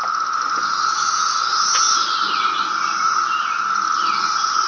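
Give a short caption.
A chorus of periodical cicadas: one steady, unbroken drone, with an irregular, fluttering higher sound over it.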